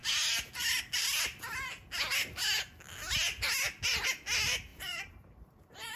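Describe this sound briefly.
Eurasian magpie giving harsh, rasping distress calls while pinned down by a Eurasian sparrowhawk.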